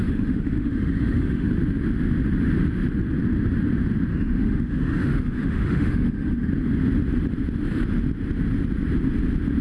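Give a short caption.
Off-road motorcycle engine running steadily while riding along a dirt trail, heard from the rider's helmet camera as a heavy low rumble.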